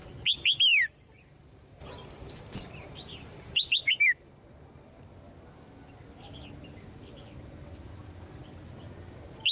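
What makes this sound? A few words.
bulbul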